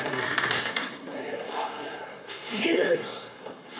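Indistinct human voices over a steady noisy background, with a few small knocks.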